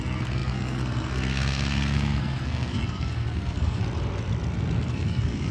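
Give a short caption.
Piston-engined aerobatic propeller planes flying a display overhead, the engine drone rising and falling in pitch as they pass and turn.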